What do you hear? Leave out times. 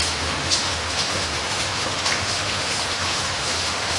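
Shallow stream running over rocks.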